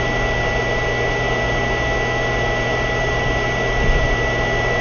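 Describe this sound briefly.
Pulsed power circuit for an HHO electrolysis cell running under load at about 2 amps, with its cooling fan: a steady electrical hum with a steady high whine over fan noise.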